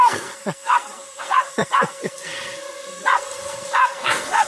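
Small dog barking in a string of short, high yaps at a hovering drone, over the drone's steady rotor hum.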